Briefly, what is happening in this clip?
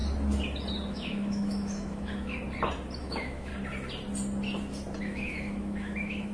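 Birds chirping over and over in short calls, with a few sharp clinks of glass and kitchen utensils and a steady low hum underneath.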